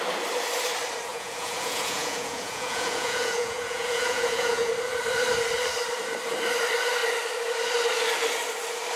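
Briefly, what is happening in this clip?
E001 series 'Train Suite Shiki-shima' passing close at speed without stopping: a rushing sound that swells as the cars go by, with repeated clatter of the wheels over the rail joints and a steady tone held underneath.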